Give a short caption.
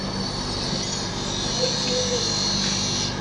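Steady mechanical hum and rumble of running machinery.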